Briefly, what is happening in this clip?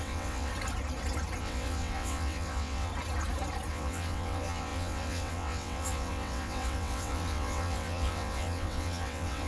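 Steady rain falling in a garden, with scattered drips on leaves and pots and a constant low rumble underneath.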